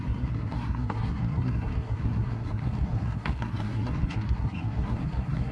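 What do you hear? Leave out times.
Boat engine idling steadily, with a few light clicks and knocks on deck.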